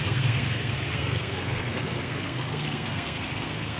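Steady rain falling on a street and roofs, an even hiss.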